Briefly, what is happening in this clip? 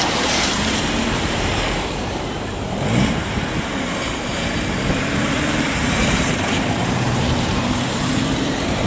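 Irish Rail 22000 Class diesel multiple unit approaching at low speed.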